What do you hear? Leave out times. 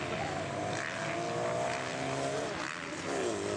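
Several motocross motorcycle engines revving together, their notes rising and falling as the bikes accelerate and shift on the hill.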